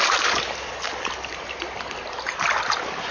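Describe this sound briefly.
Shallow stream water running over stones.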